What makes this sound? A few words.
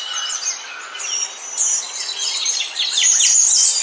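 pencil writing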